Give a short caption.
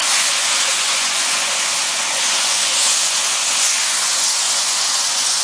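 Chicken pieces and peanuts sizzling steadily in hot oil in a cast-iron frying pan.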